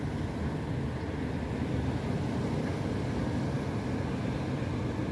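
Steady beach noise of wind and surf, a low rumble that holds at an even level.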